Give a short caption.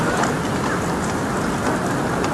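Steady wind and sea noise.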